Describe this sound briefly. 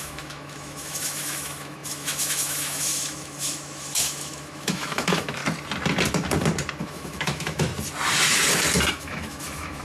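Irregular rustling and crinkling of a plastic bag, with knocks against plastic tubs and a tray, in clusters of louder handling, over a low steady hum.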